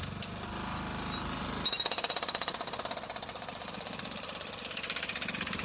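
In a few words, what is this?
jackhammer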